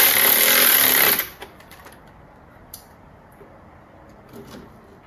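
Cordless electric ratchet running for about two seconds as it snugs up a dirt bike's rear axle nut, then stopping; a few faint clicks follow.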